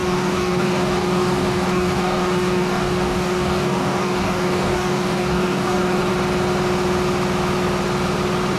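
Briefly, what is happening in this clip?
FMC LMD2000 deicer truck running steadily with its boom raised.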